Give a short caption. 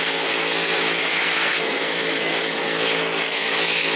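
Electric pressure washer running steadily, its motor and pump humming under the hiss of a 0-degree water jet blasting a deer hide on a wooden board. The hiss swells and fades as the jet is moved over the hide.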